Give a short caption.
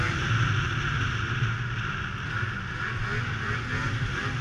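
2002 Ski-Doo MX Z two-stroke snowmobile engine running at speed along a snowy trail, heard from the rider's seat.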